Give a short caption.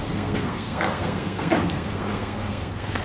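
Felt whiteboard eraser rubbing across a whiteboard in a run of repeated wiping strokes, over a steady low hum.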